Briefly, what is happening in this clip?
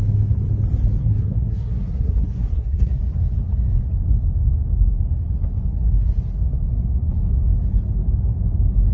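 Steady low rumble of a car driving along a street, heard from inside the cabin: engine and tyre noise.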